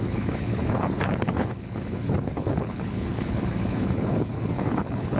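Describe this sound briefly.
Fishing boat's engine running steadily under way, a low hum under loud rushing water along the hull and wind buffeting the microphone.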